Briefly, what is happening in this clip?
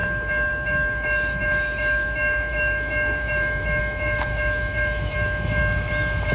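Heritage train approaching.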